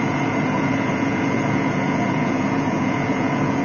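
Electric fan running steadily, blowing air to cool a circuit board just after hot-air desoldering.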